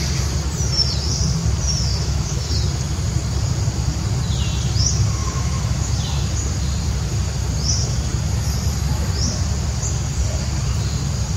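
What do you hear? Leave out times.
Outdoor ambience: a steady insect drone with scattered short, high bird chirps that drop in pitch, over a low steady rumble.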